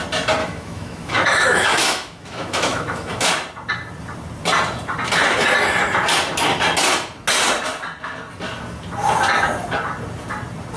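Metal knocks and clanks from a vertical leg press loaded with about 500 pounds of iron plates, mixed with a lifter's forceful breaths, in irregular loud bursts every half second to a second.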